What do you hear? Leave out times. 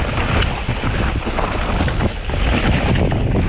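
Wind buffeting the microphone of a camera riding along on a Specialized Turbo Levo e-bike on a dirt trail, over steady tyre noise. Many small, scattered clicks and rattles, from gravel or the bike itself, come through on top.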